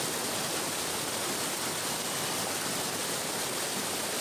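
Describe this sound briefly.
River water flowing: a steady, even rush with a bright hiss, unchanging throughout.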